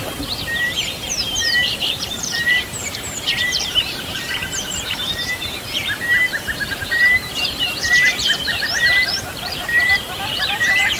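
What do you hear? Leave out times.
Many birds chirping and calling together in a dense chorus.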